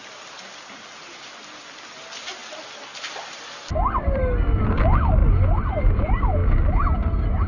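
After a faint hiss, a police car siren starts suddenly about halfway through, sweeping rapidly up and down about twice a second. Under it is a steady low rumble of a car driving on a wet road, heard from inside the car.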